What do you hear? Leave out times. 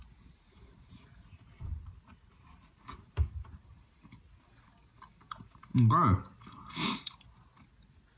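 A person eating a spoonful of chocolate chip dough ice cream: faint chewing with small mouth clicks.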